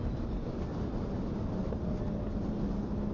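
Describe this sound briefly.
Yamaha R6's inline-four engine cruising at a steady pitch, heard from the rider's seat over rushing wind noise on the microphone.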